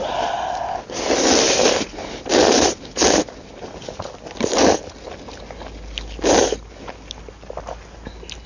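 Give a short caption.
A person slurping up ramyeon noodles from spicy tteokbokki (rabokki) in a series of separate sucks, with quieter chewing in between.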